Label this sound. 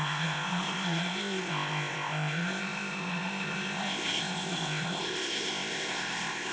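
chainsaw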